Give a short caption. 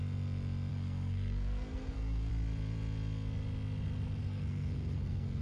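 Ducati XDiavel S's 1262 cc Testastretta L-twin running through a Termignoni exhaust while riding. The engine note rises and falls in pitch several times as the bike accelerates and shifts gears.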